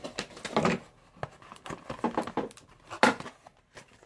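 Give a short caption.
Plastic and cardboard packaging of a mini quadcopter box being handled and pulled apart.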